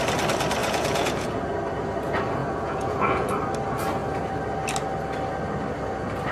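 A sewing machine running fast with a dense, rapid stitching rhythm that cuts off about one and a half seconds in. After it comes a low mechanical rumble with a faint steady tone and scattered sharp clicks and ticks.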